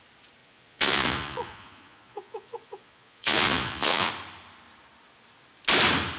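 Smith & Wesson 500 Magnum revolver fired in an indoor range: very loud shots, each ringing out in the room's echo. Four reports: one about half a second in, two close together in the middle, and one near the end.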